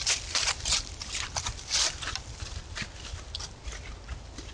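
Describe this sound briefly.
White-tailed deer walking through dry fallen leaves.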